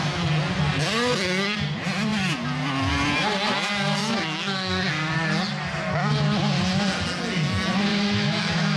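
Several motocross dirt bikes racing, their engines revving up and dropping back again and again, overlapping with each other.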